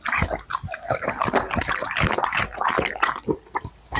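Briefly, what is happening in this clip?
A black Labrador chewing and smacking wetly as it eats shrimp, broccoli and noodles fed from chopsticks.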